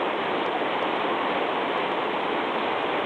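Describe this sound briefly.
White-water river rapids rushing steadily and loudly over rocks.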